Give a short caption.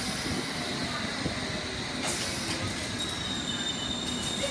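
London Underground S7 Stock District line train running into the platform and passing close by, with a steady rumble and a few sharp clicks.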